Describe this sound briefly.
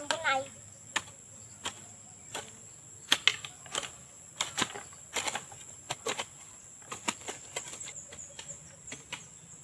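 Hoes chopping and scraping into soil while weeding.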